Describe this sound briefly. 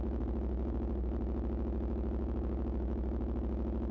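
Motorcycle engine idling steadily through an SC Project aftermarket exhaust, loud, at one unchanging pitch throughout.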